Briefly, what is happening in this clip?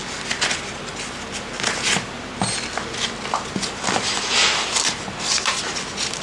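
Clear plastic wrapping crinkling and rustling in scattered short handfuls as a cloth flash-diffuser softbox is unwrapped by hand.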